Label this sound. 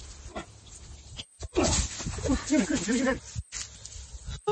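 calf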